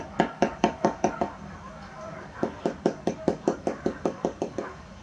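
Rapid hammer blows on a bricklaying job, about six a second with a slight metallic ring, in two runs with a pause of about a second between them.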